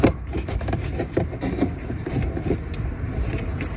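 Car trunk trim liner being pushed back into place by hand: a few knocks near the start, then light rubbing and faint clicks over a low steady rumble.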